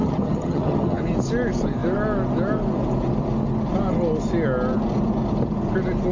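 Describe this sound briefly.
Ferrari GTC4Lusso cruising on the open road, heard from inside the cabin: a steady engine drone over road and tyre noise.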